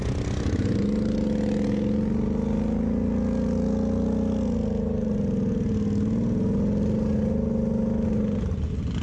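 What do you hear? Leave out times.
Quad bike (ATV) engine running close under the rider.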